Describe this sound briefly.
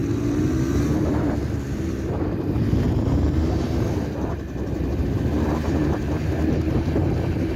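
Quad bike (ATV) engine running under load, its pitch rising and falling repeatedly with the throttle as it rides over sand dunes.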